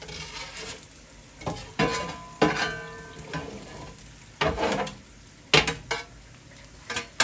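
Metal spatula scraping across a hot steel flat-top griddle, pushing fried rice into a metal food-mover scoop in a series of short scrapes, some with a squeal, the loudest about five seconds in. A low sizzle from the hot griddle runs underneath.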